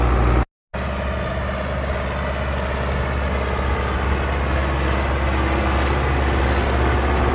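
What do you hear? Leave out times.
Belarus 820 tractor's four-cylinder diesel running steadily under load while pulling a plough through the field.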